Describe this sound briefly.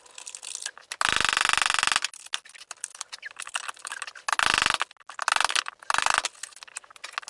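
Bench chisel pushed by hand through reclaimed timber, paring out waste between saw kerfs.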